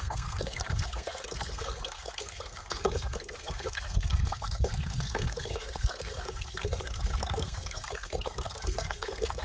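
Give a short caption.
Water falling continuously into a stone temple water basin (sugwak), splashing and trickling steadily into the water pooled in it.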